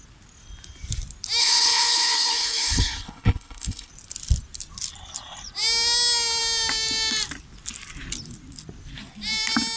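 A goat bleating three times, each a long, steady-pitched call of about a second and a half, with faint rustling and clicks of a cast net being handled between the calls.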